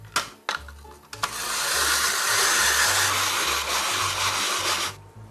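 Raw potato being shredded in a hand-cranked rotary drum grater: a steady scraping noise that starts suddenly about a second in, lasts about four seconds and stops abruptly. Two sharp clicks come just before it.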